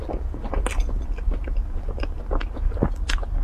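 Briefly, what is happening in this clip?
Close-miked eating sounds: a person biting into and chewing a golden bread bun, with irregular wet mouth clicks and light crackles from the crust.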